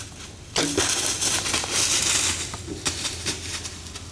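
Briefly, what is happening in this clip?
A bow shot.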